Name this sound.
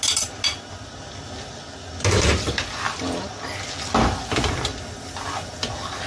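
frying pan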